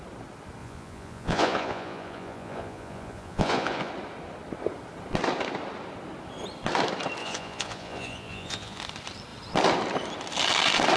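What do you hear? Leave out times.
Distant aerial fireworks bursting.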